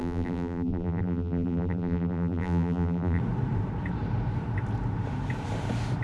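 Tesla turn-signal indicator ticking at an even pace, about three ticks every two seconds, over a low steady hum inside the car's cabin.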